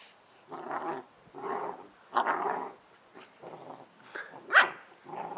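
Two Bernese Mountain Dog puppies growling and barking as they play-fight, in about six short bursts, the loudest a high, rising bark about four and a half seconds in.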